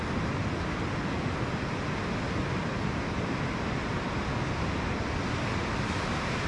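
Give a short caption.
Ocean surf breaking and washing steadily across shallow water over a rocky reef.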